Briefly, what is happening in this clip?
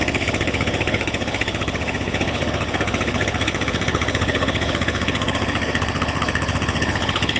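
Single-cylinder diesel engine of a cage-wheeled paddy-field tractor running steadily under load as it ploughs through wet rice-field mud.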